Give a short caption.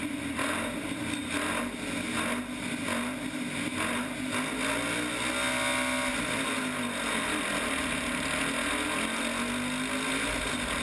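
Citroën 2CV's air-cooled flat-twin engine running hard under racing load, heard from inside the cabin, its pitch rising and falling with throttle and gear changes.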